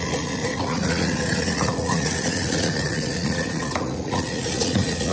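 Whirlpool garbage disposal running steadily with cold tap water pouring into it as lemon peel pieces are fed in, with a couple of sharp knocks about one and a half and four and a half seconds in.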